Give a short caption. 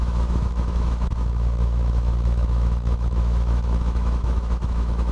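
Fiat 500 Abarth's turbocharged 1.4-litre four-cylinder cruising at a steady light throttle around 2,000 rpm, heard from inside the cabin. The exhaust, a catless downpipe into a twin-muffler Ragazzon cat-back, gives a constant low drone that holds an even pitch throughout.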